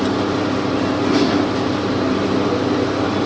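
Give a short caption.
Occasional metal clinks and taps as a cutter block and spindle parts are handled and fitted onto a spindle moulder's spindle, over a steady mechanical hum.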